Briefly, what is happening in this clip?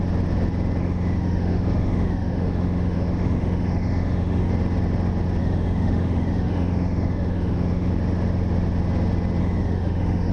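Robinson R22 helicopter in cruise flight, heard from inside the cockpit: its piston engine and rotors run steadily with an unchanging low hum.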